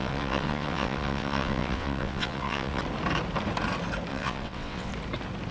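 Rain falling on a parked car, heard from inside the cabin: a steady hiss with scattered sharp ticks of drops striking the roof and glass.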